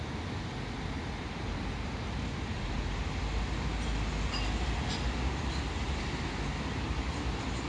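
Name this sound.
traffic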